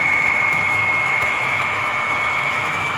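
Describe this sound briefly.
HO scale Walthers Trainline GP15-1 diesel locomotive running on the track, its small motor and gears giving a steady high whine over the rolling noise of the train.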